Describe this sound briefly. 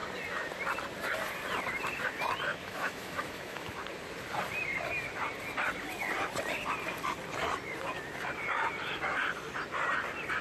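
A boxer and a pit bull play-wrestling, making many short, irregular dog noises throughout. The noises are faint overall.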